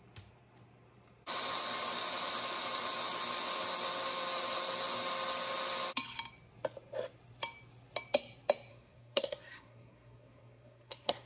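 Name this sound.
blender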